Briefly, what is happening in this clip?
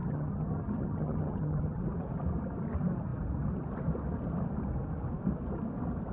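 Steady, low, rumbling whoosh of a film soundtrack's ambient sound bed, like water or wind noise.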